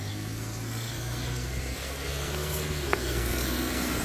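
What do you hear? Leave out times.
A motor vehicle driving past on the street.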